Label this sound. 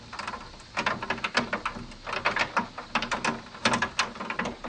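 hail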